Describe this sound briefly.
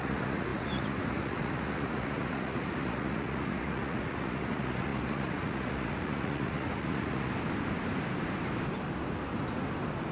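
Ocean surf breaking on the beach, a steady wash of noise with no let-up.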